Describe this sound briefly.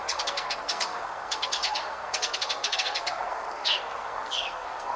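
Small birds chirping.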